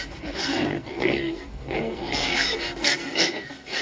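Pigs oinking: a string of short calls one after another.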